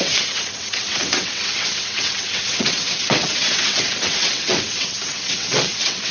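Footsteps of several men walking along a hallway: irregular heavy steps over a steady hiss with a low hum.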